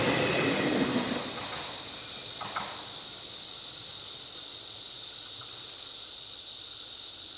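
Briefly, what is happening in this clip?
E001 series 'Train Suite Shiki-shima' passing, its wheels clicking in pairs over the rail joints.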